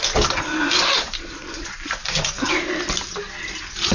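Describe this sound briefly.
Cavers scrambling through wet cave mud: irregular scuffs, squelches and knocks of boots and gear on a muddy slope.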